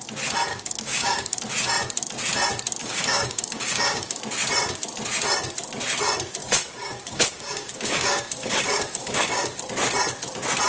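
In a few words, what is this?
hit-and-miss engine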